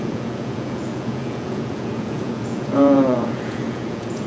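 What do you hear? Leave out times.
Steady background hum of backyard ambience.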